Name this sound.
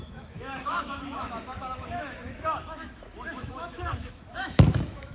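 football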